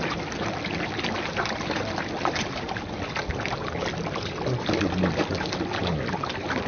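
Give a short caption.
Fire burning, a steady crackle of many small sharp pops over a hiss.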